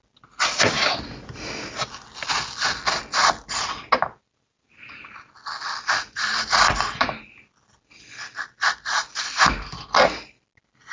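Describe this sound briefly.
Small paring knife cutting slices off peeled apples held in the hand: a run of short, crisp cutting and scraping strokes with brief pauses, and a few sharper clicks.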